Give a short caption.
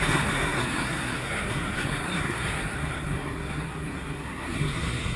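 Steady wind rush on a helmet-mounted camera while riding a 2011 Honda VFR800 VTEC motorcycle, its V4 engine and road noise underneath, with a few brief louder swells.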